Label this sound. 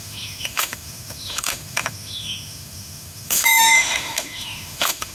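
steel target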